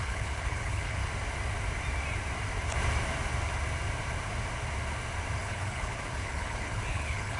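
Steady open-air background noise with a low rumble, a single sharp click about three seconds in, and footsteps on a path starting just before the end.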